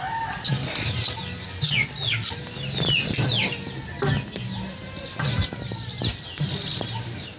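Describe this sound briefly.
Chickens clucking.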